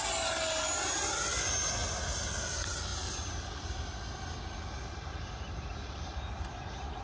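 Twin 64 mm electric ducted fans of an E-flite F-15 Eagle model jet whining on a fast pass. The pitch falls steadily as it goes by, loudest about a second in, then fades to a faint distant hum.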